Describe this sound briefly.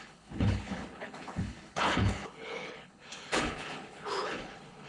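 Irregular clunks, knocks and rattles of a bicycle frame and wheels being handled and turned in a workshop repair stand, with a few sharper knocks among them.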